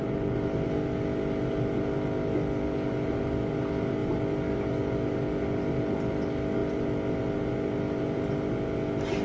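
Steady mechanical hum carrying several steady tones, with one faint click near the end.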